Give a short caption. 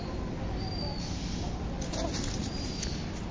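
A small bird repeating a short, high, arched chirp several times, over bursts of rustling in dry grass and leaves.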